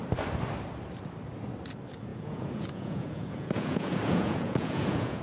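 Aerial firework shells bursting: a bang under a second in, then three sharp bangs in quick succession about four to five seconds in, each trailing off in a rolling rumble. A few faint, short high crackles sound between the bangs.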